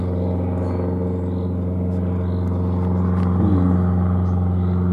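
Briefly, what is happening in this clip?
Steady engine drone with a low, evenly pitched hum that slowly grows louder.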